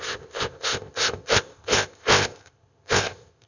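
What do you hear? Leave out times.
Ratchet on a long socket extension tightening the screws of a plastic air filter housing.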